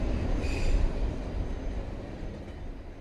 Balhannah Railway Station - Balhannah Freight Train
Freight Train from Melbourne Victoria about one hour from Adelaide, South Australia
Recorded with two Schoeps CCM4Lg in ORTF configuration inside a Schoeps/Rycote stereo blimp directly into a Sound Devices 702 CF Recorder
Recorded at 10:50am on 19 March 2010